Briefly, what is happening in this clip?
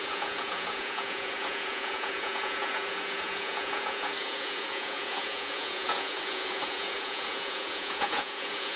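Shelled peanuts deep-frying in a wok of hot oil.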